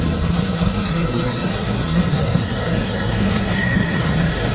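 Steady drone of a news helicopter's engine and rotor, with a low throb and a few constant high tones over it.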